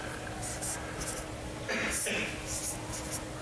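Writing on a lecture-hall board: a few short scratchy strokes near the start, then a louder pair of strokes at about two seconds in.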